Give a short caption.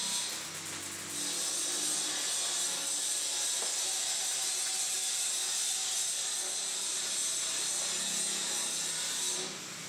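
A power tool running in the workshop.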